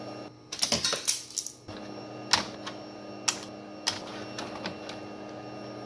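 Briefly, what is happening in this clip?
Laser-cut parts clicking and clattering as they are picked out of a laser cutter's metal honeycomb bed and set down, over a steady machine hum.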